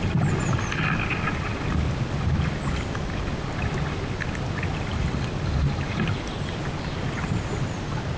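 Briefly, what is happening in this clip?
Kayak being paddled on calm water: paddle strokes splashing and dripping, with water moving against the plastic hull.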